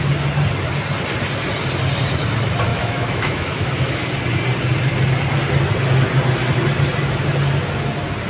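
Car engine idling with a steady low hum, with a faint click from hands working the radiator fittings about three and a half seconds in.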